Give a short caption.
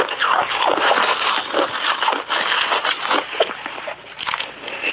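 Close-up chewing of crunchy shaved ice dusted with milk powder: a dense, continuous run of rapid crunches and crackles.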